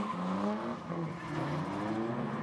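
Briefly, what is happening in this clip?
Drift cars' engines revving hard, the pitch climbing and dropping again and again, over steady tyre squeal as the cars slide sideways through the corners.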